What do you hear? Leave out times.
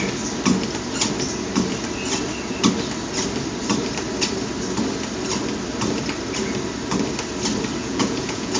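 Motorized treadmill running at a walking pace: a steady hum from the belt and motor, with footsteps landing on the deck as a string of soft knocks.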